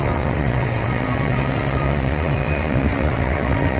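Hino truck's diesel engine running steadily while driving, a constant low hum with road noise and no change in speed.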